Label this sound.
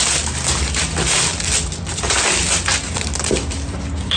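packaging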